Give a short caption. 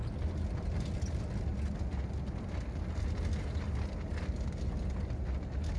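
Steady low rumble of a moving vehicle, with wind buffeting the microphone.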